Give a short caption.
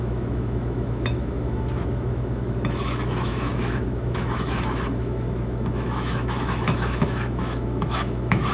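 A spatula stirs and scrapes cereal around a frying pan in uneven bursts, with a few sharp clicks against the pan. A steady low hum runs underneath.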